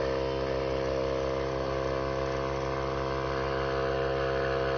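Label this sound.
tyre inflator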